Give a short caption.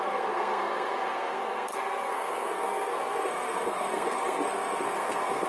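Water boiling in a lidded stainless steel pot on an induction cooker, over the steady whir of the cooker's cooling fan.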